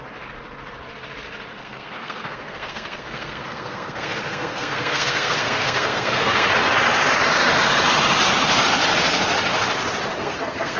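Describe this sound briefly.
Union Pacific train double-headed by the steam locomotives Big Boy 4014 and 844.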